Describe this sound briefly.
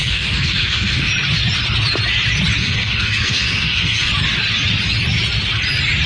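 A large flock of birds in bare treetops calling all at once: a steady, dense chorus of many overlapping high chirps and squeaky calls.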